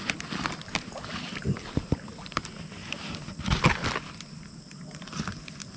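Rustling and scattered light clicks from hands handling a hooked fish over a woven plastic sack, with one louder thump about three and a half seconds in.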